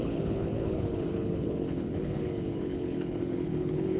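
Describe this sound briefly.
Dirt bike engine, the GasGas 300, running under way. Its pitch rises and falls over and over as the throttle is opened and closed.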